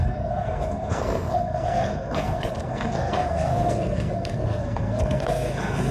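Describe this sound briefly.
Hands handling a clear plastic container and a cloth bag.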